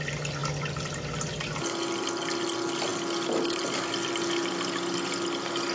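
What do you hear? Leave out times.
Water trickling as an aquarium pump fills a grow bucket of hydroton clay pebbles, rising toward the top of the bell siphon, over a steady hum.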